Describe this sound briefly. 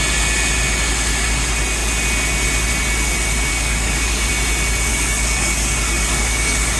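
Lockheed CF-104D Starfighter's J79 turbojet running steadily on a ground run, the aircraft standing still. A loud, even rush of jet noise with a heavy low rumble beneath and a steady high-pitched whine over it.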